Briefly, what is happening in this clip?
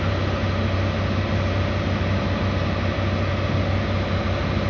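HCCI engine running steadily on biomass-gasifier producer gas, with a dense, even machine noise.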